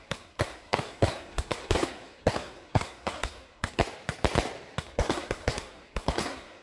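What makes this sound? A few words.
firework cake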